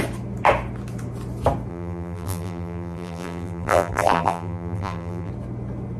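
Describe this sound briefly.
A kitchen knife and tomatoes knocking and tapping on a wooden cutting board as the tomatoes are cut: scattered sharp knocks.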